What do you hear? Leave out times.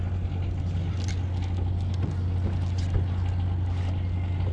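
A steady low motor drone, like a boat engine running, with faint scattered ticks and rustles over it.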